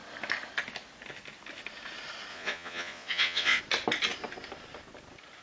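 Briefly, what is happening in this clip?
Hard plastic parts of a vacuum cleaner floor head and a hand screwdriver clicking and clattering as screws are undone and parts are handled and lifted out.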